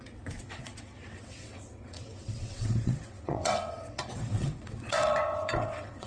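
Metal kitchenware being handled and set down: two sharp clinks about a second and a half apart, each ringing briefly, with soft rustling and handling sounds between.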